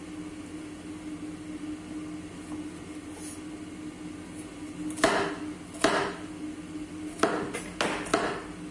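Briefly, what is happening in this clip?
A chef's knife chopping bitter melon on a wooden cutting board: irregular sharp knocks of the blade hitting the board, some in quick runs, over a steady low hum.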